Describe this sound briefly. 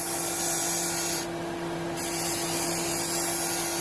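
Bench disc sander running with a steady motor hum while thin strips of wood are pressed against the spinning sanding disc. The high sanding hiss comes and goes in repeated passes and drops out briefly several times as the wood is lifted away.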